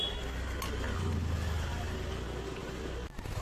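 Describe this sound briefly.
Street traffic with vehicle horns.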